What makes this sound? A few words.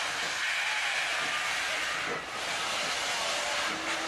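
steam locomotive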